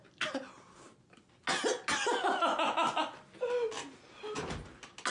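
A person coughing and laughing: two short coughs, then a loud run of rapid laughter lasting about a second and a half, then a few shorter bursts.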